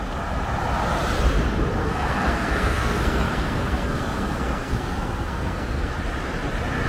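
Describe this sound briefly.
Road traffic passing alongside and surf breaking on the shore, over a steady low rumble of wind on the microphone of a moving bicycle.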